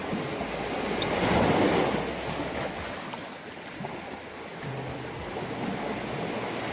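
Sea waves washing in at the shore, a steady rush that swells loudest about one and a half seconds in and again near the end.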